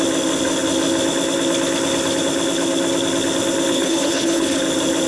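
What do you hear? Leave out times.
Vintage watchmaker's lathe running steadily under its electric belt-drive motor, a constant hum, while a hand graver turns a small brass workpiece.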